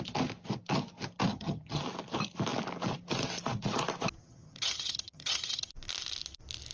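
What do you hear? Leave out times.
Crunchy slime being pressed, cut and squeezed: dense, rapid crackling and popping of foam beads and a dried slime crust.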